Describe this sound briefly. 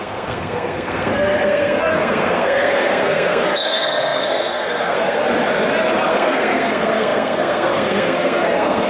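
A basketball bouncing on a wooden gym floor during play, with players' voices echoing around a large hall.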